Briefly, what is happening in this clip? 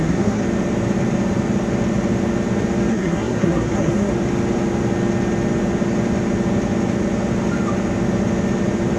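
Engine cooling fan of a MAN Lion's City articulated CNG bus with a MAN E2876 LUH03 engine, running noisily while the bus stands still, heard from inside the passenger cabin. The sound is a steady drone of several held tones that does not change.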